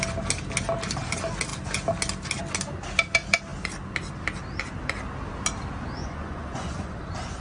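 Wooden pestle knocking in a clay mortar while papaya salad is pounded and tossed with a spoon: quick, uneven knocks, about four a second. The knocks thin out about five seconds in.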